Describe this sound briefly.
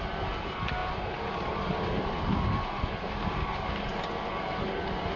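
Mountain bike rolling fast downhill on asphalt, the bike making a steady droning hum.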